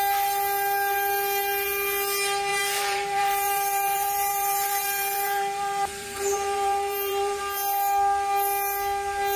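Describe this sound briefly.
Hiteco spindle of a 5-axis CNC milling machine running at speed while milling a sheet, giving a steady high-pitched whine, with brief rushing noises from the cut a few times.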